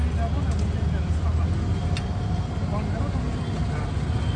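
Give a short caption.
Busy street traffic.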